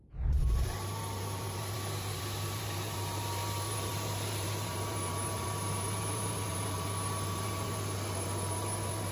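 Dyson V10 Absolute cordless stick vacuum with its soft-roller hard-floor head switching on about half a second in with a low thump. It then runs steadily, a rushing hiss with a thin steady whine, as it sweeps debris off a wooden floor.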